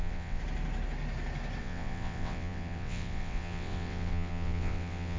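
Steady low rumble of street traffic, growing a little louder near the end.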